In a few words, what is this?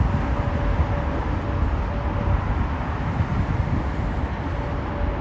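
jet airliner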